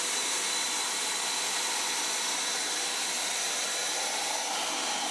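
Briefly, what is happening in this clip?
Vacuum cleaner running steadily, its hose nozzle sucking soot out of the smokebox and tubes of a coal-fired model steam locomotive.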